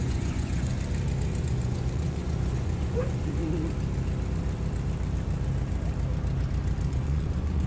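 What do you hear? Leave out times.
Volkswagen Type 2 bus engines running, changing abruptly at two cuts.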